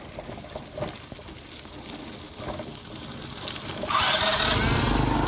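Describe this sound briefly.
Motor scooter engine running as the scooter rides past on a dirt track.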